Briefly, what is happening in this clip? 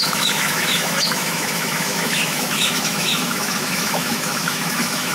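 Steady trickling water over a low, even hum.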